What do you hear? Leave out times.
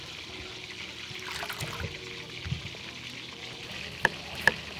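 Hands swishing and squeezing shredded vegetable in water in a metal bowl, the water splashing and trickling.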